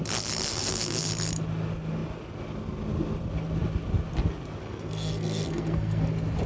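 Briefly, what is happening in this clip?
Boat motor running steadily at trolling speed, a low even hum.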